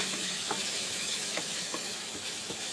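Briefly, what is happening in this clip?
Garlic and black beans sizzling in hot oil in a wok, stirred with a wooden spatula that scrapes and taps against the pan now and then. The sizzle slowly dies down.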